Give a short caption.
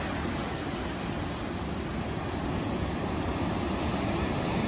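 Ocean surf breaking and washing over rocks below a cliff.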